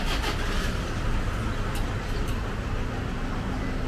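Steady rumble of distant motorway traffic, with a few faint clicks.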